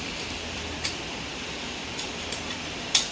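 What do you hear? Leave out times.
A few sharp metallic clicks and clinks of hand tools on engine parts.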